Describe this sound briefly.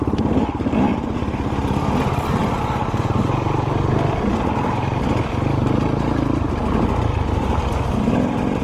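Dirt bike engine heard from the rider's helmet, revving up and down over a rough trail, with the rattle and knocks of the bike over the ground.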